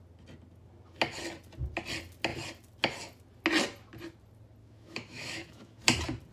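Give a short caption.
Kitchen knife slicing and chopping a tomato on a cutting board: runs of quick cuts broken by short pauses.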